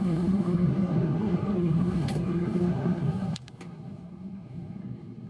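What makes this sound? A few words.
air fryer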